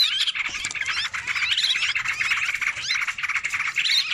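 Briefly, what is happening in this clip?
A noisy chorus of many yellow-vented bulbuls calling over one another: a dense, unbroken stream of quick overlapping chirps and squawks. It is a bird-catchers' lure call for attracting wild bulbuls.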